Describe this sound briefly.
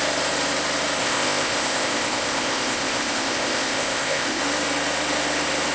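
Wood-Mizer portable band sawmill running steadily under load with the hiss of the band blade cutting through a log.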